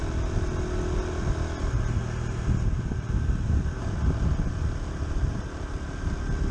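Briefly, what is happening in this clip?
Honda Super Cub C125's 125 cc air-cooled single-cylinder four-stroke engine running steadily at cruising speed, with wind noise from riding.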